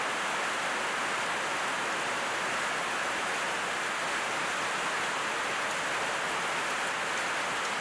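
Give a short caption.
Torrential rain pouring down steadily, a loud, even hiss of heavy rain on the ground and surfaces.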